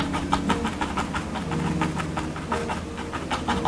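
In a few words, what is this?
paintbrush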